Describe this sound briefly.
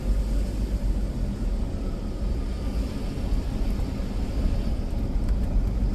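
A car driving.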